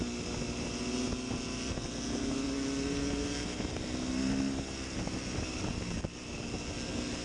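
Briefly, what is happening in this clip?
Suzuki dirt bike's engine revving up and falling back again and again as it is ridden along a gravel track.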